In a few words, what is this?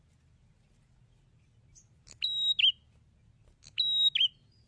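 songbird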